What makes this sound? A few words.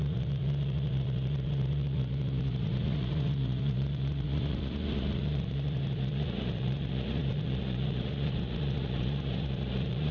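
airplane engine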